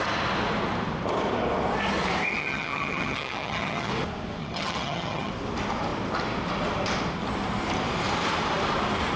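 Rink-side sound of an ice hockey game: a steady arena hubbub broken by several sharp knocks against the boards and glass.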